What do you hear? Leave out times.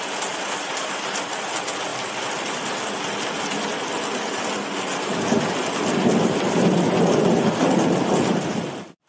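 Heavy rain with rolling thunder.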